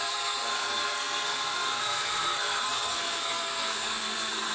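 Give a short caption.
Angle grinder with a 6-inch cutting wheel, its guard removed, cutting into the metal case of a large pulse capacitor: one continuous loud whine over a grinding hiss as the wheel bites the metal.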